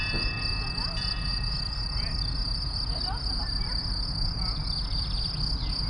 A39 highway, Aire du Jura face au Pavillon.
France, 1 May